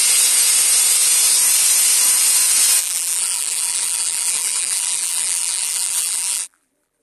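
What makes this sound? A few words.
power tool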